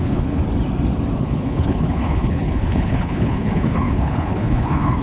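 Open-air ambience: a steady low rumble, with scattered short high chirps and two brief whistled bird calls about four and five seconds in.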